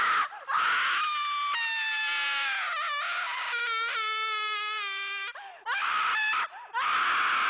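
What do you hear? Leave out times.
A voice screaming in a series of long, harsh screams separated by short breaks.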